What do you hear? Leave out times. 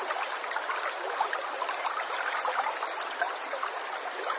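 Shallow creek running over a stony riffle: a steady babble of flowing water full of small splashes and trickles.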